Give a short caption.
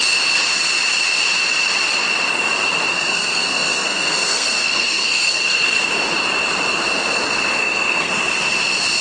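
F-16 Fighting Falcon's single jet engine running at taxi power: a steady high-pitched whine of two tones over a broad rushing hiss.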